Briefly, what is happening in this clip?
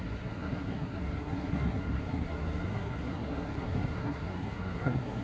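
Kintetsu 8000-series electric train running, heard from aboard motor car Mo8230, whose DC traction motors are under field-phase control.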